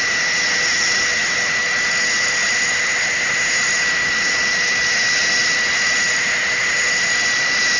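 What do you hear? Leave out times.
Sandblast cabinet gun firing aluminum oxide grit against a steel part, a steady hiss of air and abrasive stripping old paint and rust.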